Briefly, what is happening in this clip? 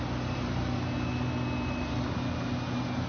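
Liebherr R 976 crawler excavator's diesel engine running steadily under load as it digs and swings, with a couple of brief hisses.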